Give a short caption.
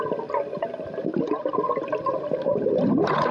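Scuba diver's breathing heard underwater through a camera housing: a continuous crackling, bubbling rush of exhaled bubbles from the regulator.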